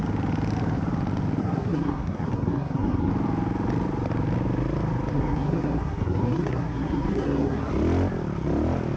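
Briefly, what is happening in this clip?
Off-road motorcycle engine running with revs rising and falling as it climbs a rocky dirt trail.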